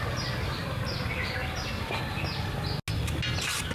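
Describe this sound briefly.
A rooster crowing now and then.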